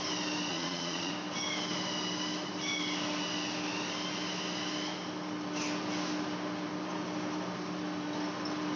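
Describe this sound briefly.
Large lathe facing a big metal flange: a steady machine hum, with the cutting tool squealing off and on in high, wavering tones.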